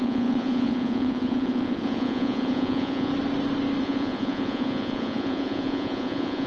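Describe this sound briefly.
Circular vibrating screen running unloaded on a test run, its V-belt-driven electric motor and vibrator giving a loud, steady machine hum with a strong drone.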